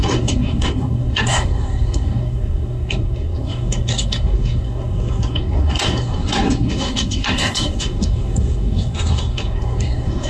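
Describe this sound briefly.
Lee C-press and brass 300 Blackout cases being worked through a Lee flaring die.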